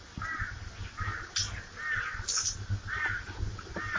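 A bird calling over and over in a steady series of short calls, about five in all, with two sharp clicks near the middle.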